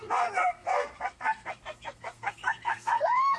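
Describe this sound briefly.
A leashed dog whining with excitement.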